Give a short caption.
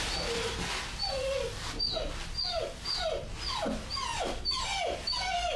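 A dog whining over and over.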